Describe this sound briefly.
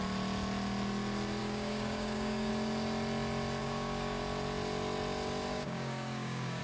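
Off-road pickup's engine running hard under load on a chassis dynamometer.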